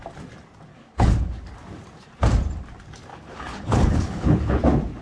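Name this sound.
axe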